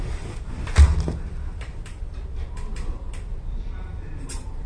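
A sharp thump about half a second in, then a run of light clicks and knocks over a low steady hum, inside the cab of a stationary electric train.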